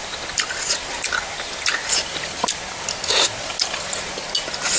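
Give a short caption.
Close-up eating sounds: faint chewing and mouth clicks, with scattered sharp clicks and taps of a metal spoon against a bowl.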